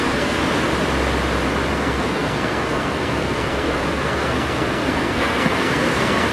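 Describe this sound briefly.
Hitachi excavator with a side-clamp vibratory pile driver running steadily, a dense mechanical rumble, as it sinks a wooden breakwater pile into the seabed.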